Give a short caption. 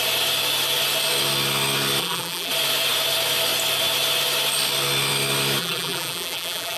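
Clarkson Mark II tool and cutter grinder running, a reinforced cutoff wheel grinding the gullets of a very hard, chipped high-speed steel end mill: a steady, loud grinding noise.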